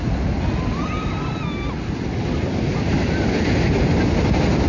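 Ocean surf breaking and washing up a sandy beach, with wind buffeting the microphone. The wave noise swells louder in the second half.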